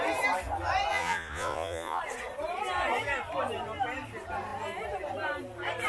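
Market crowd chatter: many voices talking at once, close and overlapping, with no single clear speaker.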